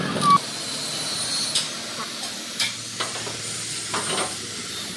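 Scattered soft clicks and scrapes of gloved hands working on a front-loading washing machine's parts, over a steady hiss.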